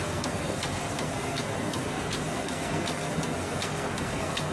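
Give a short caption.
Automatic woven-label cutting and folding machine running, its cutting and folding stroke clicking at a steady rhythm over a continuous mechanical noise.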